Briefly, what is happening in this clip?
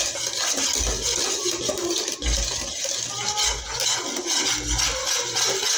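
Wire whisk scraping around an aluminium saucepan in quick, continuous strokes, stirring a thickening milk-and-flour white sauce.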